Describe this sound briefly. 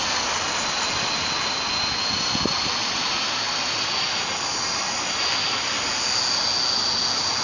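Electric 450-size RC helicopter (EXI-450) hovering low: a steady high whine from the motor and gears over the whoosh of the rotor blades, its pitch rising and falling as the throttle changes.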